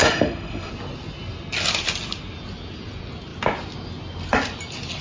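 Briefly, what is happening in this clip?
Steel ladle clinking against a glass mixing bowl, about five sharp knocks.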